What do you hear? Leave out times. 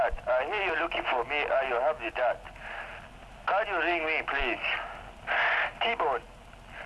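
Speech heard over a telephone line, thin and narrow-sounding like a recorded answerphone message, with short pauses between phrases.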